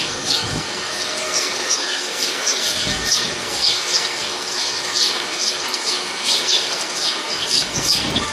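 Outdoor birdsong: many rapid high chirps throughout. A few soft thuds of a horse's hooves on the sand arena come in underneath.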